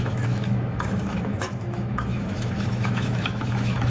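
A metal spoon stirring a thick marinade in a stainless steel bowl, scraping and clicking against the metal with a few sharper clinks, over a steady low hum.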